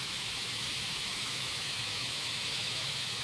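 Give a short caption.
Water pouring over a lake's concrete overflow weir: a steady rushing hiss.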